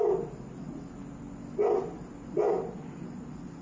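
A dog barking three short times: once at the start, then twice in quick succession near the middle.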